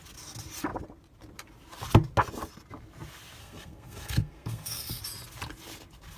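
Sheets of designer series paper being shuffled and slid over one another by hand, with scattered light taps and a brief papery swish about five seconds in.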